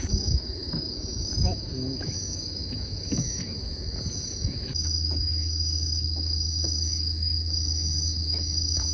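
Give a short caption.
Insects chirping in a steady, high-pitched trill in the summer evening.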